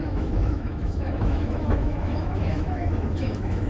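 Cable-hauled incline railway car running along its track, a steady low rumble heard from inside the car. Voices sound faintly underneath.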